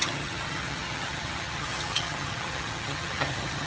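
A few faint metallic clicks from the rotary table and handles of a BCA jig borer being moved by hand, over a steady low hum.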